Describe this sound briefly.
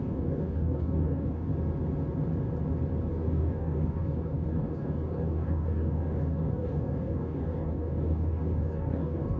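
Steady cabin noise inside an Airbus A321 airliner: a constant low rumble of the engines and airflow with a few steady hum tones, unchanging throughout.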